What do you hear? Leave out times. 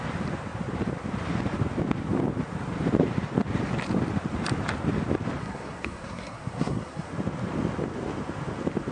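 Strong wind buffeting the microphone in irregular gusts, a continuous rough rumbling noise.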